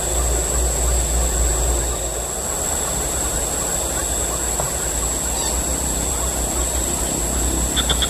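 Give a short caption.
Outdoor ambience by a pond: a steady high insect drone over a low rumble.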